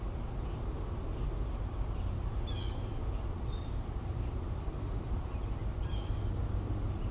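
A bird gives a short, harsh call twice, about two and a half seconds in and again about three seconds later, over a steady low rumble.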